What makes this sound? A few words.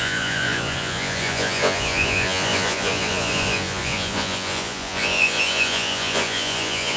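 RC car motor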